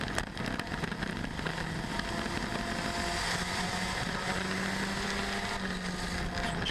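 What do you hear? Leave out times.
Front-wheel-drive dirt-track race car's engine running hard, heard from inside the stripped cockpit, with rattles and knocks from the car over the dirt.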